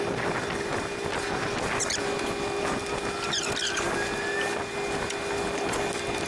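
A steady engine hum, with scattered knocks and a few short high squeaks over it.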